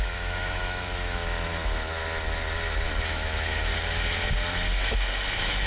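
Rotax Max 125cc single-cylinder two-stroke kart engine running at high revs on track, its note dipping slightly mid-way and climbing again, with a heavy low rumble and a few short thumps.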